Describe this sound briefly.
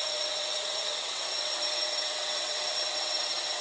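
Steady hiss, mostly in the upper range, with a faint high steady whine and a fainter lower tone running through it and no distinct event.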